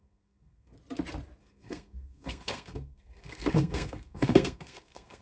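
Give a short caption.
Cardboard boxes of water-filter cartridges being set down and slid into place in a drawer: irregular knocks, scrapes and rustles of cardboard.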